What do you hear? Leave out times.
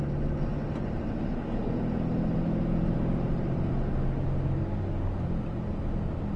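Cab interior sound of a 2013 Ram 3500 dually pickup driving along, its 6.7-litre Cummins inline-six turbo diesel running under road and tyre noise.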